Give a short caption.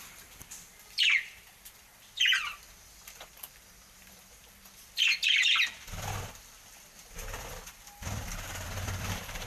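Budgerigars chirping in short, scattered calls.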